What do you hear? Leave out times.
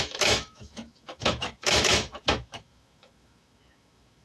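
Electric typewriter being typed on: runs of quick, sharp keystrikes in bursts, broken by short pauses.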